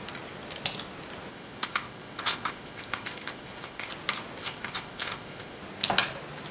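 Irregular small clicks and ticks of a precision screwdriver working the screws out of a laptop hard drive's metal retaining bracket, with a slightly louder cluster of clicks about five and a half seconds in.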